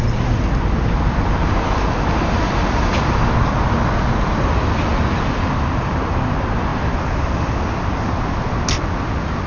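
Steady street traffic noise, with a sharp click just after the start. Near the end comes a short, high click of a film SLR camera's shutter.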